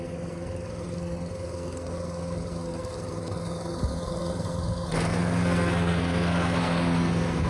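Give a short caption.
Toro ProStripe 560 walk-behind rotary mower running steadily under load as it cuts grass short.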